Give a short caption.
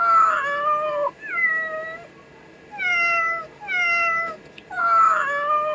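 Recorded cat meows from the Neko98 desktop-pet program, played by a laptop over and over in quick succession, each meow falling in pitch.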